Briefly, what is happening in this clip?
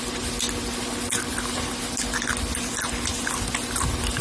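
Close-up chewing and biting of a piece of boiled chicken, with many small sharp clicks scattered throughout. A steady low hum runs underneath.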